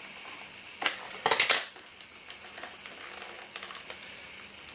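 A small cardboard retail CPU box being handled and worked open by hand: low rustling, with a sharp crackle about a second in and a quick cluster of crackles and clicks just after, the loudest moment.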